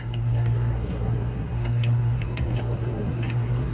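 Light scattered clicks from a bolt and fitting being worked by hand on an aluminium ladder mounted to a bus, over a steady low engine-like hum.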